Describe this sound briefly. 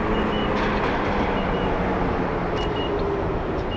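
Steady low rumble of the docked training ship's running machinery.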